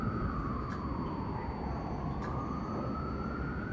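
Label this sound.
siren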